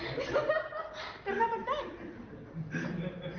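People chuckling and laughing, mixed with snatches of speech.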